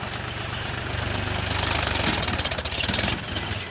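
Mahindra 275 DI XP Plus tractor's three-cylinder diesel engine chugging with a steady knock as it takes up the load of a heavily laden trolley. It gets louder and harder about a second in, then eases back near the end.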